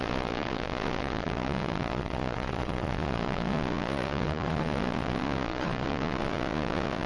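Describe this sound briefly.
In-car sound of an IMCA dirt modified's V8 engine running hard, its pitch rising and falling again and again as the throttle comes on and off, over heavy wind and road noise. Very loud throughout.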